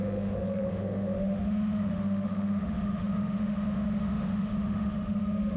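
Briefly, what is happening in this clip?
Quadcopter's four DYS SE2205 2300KV brushless motors and props whining steadily in flight, recorded by the onboard camera.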